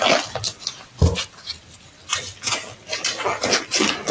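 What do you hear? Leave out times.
Disposable exam gloves being pulled on by hand: the rubber rustles, squeaks and stretches in irregular short bursts.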